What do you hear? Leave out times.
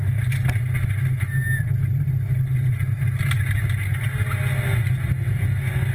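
Rally car engine heard from inside the cockpit, running hard under load on a special stage, its pitch rising and falling.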